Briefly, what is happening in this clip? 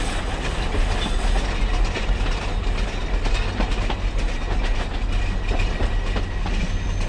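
Alishan Forest Railway train running, heard from inside a passenger car: a steady low rumble of wheels on the track with a few sharp clicks.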